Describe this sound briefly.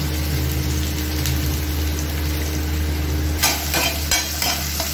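Chopped onions sizzling in hot oil in a metal kadhai as the tempering for dal is fried.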